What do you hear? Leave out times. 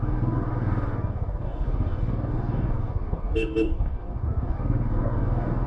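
Royal Enfield Classic 500's single-cylinder engine running as the bike rides along.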